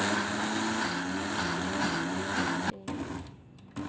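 Electric blender grinding soaked moong and urad dal with a little water into batter. The motor runs loud with a wavering pitch, stops abruptly about three seconds in, then runs again more steadily near the end.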